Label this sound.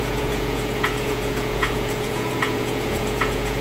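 ticking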